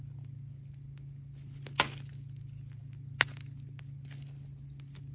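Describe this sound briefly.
Dry twigs snapping as kindling is broken by hand for a smoldering campfire: three sharp snaps.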